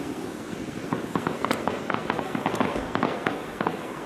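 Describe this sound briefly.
Aerial fireworks display.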